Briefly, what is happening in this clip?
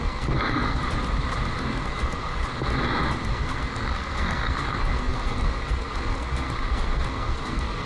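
Small stream running over stones, a steady rushing of water, with wind rumbling on the microphone.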